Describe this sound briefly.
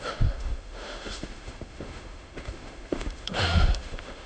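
Mountain bike riding fast down a leaf-covered dirt singletrack: tyres rolling over leaves and dirt.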